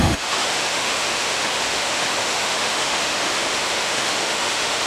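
Shallow rocky mountain stream running over stones: a steady rushing hiss of water, with one sharp click near the end.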